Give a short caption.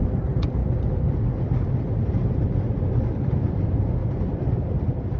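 Airbus A320 rolling on the runway after landing, heard from inside the cabin: a steady low rumble of engines and wheels with a faint steady hum.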